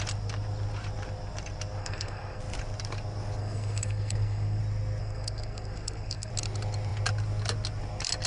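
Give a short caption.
Metal hardware clicking and clinking irregularly as an Enphase M250 microinverter is fastened onto a solar racking rail, with a steady low hum underneath.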